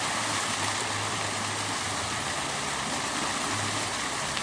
Centrum, Białystok, Polska - fontanna-Ratusz
fontanna przy Ratuszu, Rynek Kościuszki